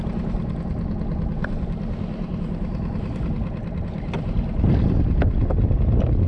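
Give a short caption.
Skiff's outboard motor running steadily at trolling speed, a continuous low hum under wind and water noise, with a few sharp clicks scattered through.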